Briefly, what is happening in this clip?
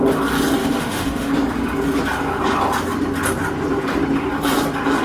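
Steam wand of an Ascaso Dream Up V2 thermoblock espresso machine hissing as it froths milk in a stainless pitcher, over a steady hum from the machine's pump.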